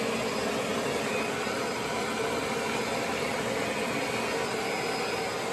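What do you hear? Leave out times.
Upright vacuum cleaner running steadily while it is pushed across a wood floor, a constant loud whir with a steady hum in it.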